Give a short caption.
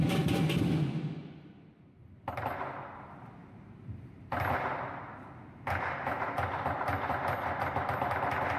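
Traditional southern lion dance percussion, with the big drum mostly silent.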